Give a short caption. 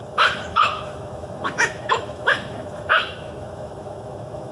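A dog barking in play.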